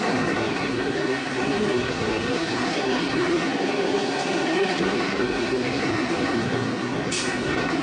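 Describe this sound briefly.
Double-stack intermodal freight train rolling past, its steel wheels on the rails making a steady rumble with a constant high whine.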